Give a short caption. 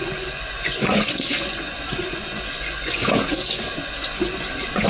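Tap running steadily into a bathroom sink.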